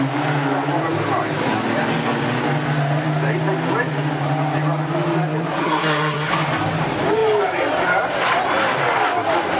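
Reliant Robin race cars' engines running and revving around the track, with tyres skidding, and voices heard over them.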